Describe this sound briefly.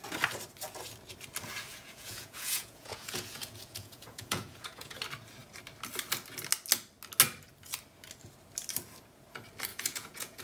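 Cardstock and paper being handled, slid and pressed down on a cutting mat: irregular rustles, sharp clicks and taps, with adhesive tape pulled from a handheld dispenser.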